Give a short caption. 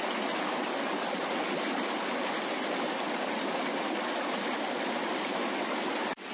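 A shallow, rocky river rushing and splashing over stones in a steady wash of moving water.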